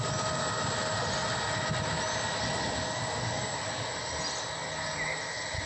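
Double-deck regional train pulling away and receding: a steadily fading rumble of wheels on the rails, with a single clack of a wheel over a rail joint about one and a half seconds in.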